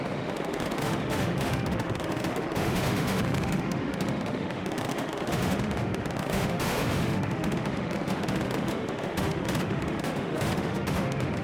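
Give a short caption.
Mascletà fireworks: a continuous dense barrage of bangs and crackling.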